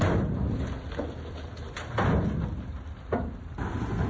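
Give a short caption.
Diesel engine of heavy earthmoving machinery running steadily, with loud metallic clanks and bangs at irregular intervals.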